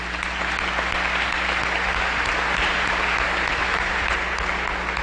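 Audience applauding after a talk, with one nearby clapper standing out in a steady beat of about three claps a second; the applause fades toward the end.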